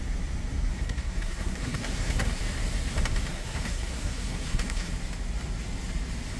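A car driving slowly on a wet road, heard from inside the cabin: a steady low rumble of engine and tyres, with a few faint clicks.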